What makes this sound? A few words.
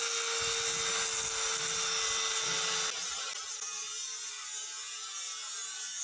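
rotary tool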